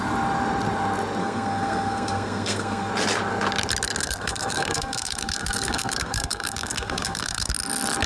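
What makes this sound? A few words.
vacuum cleaner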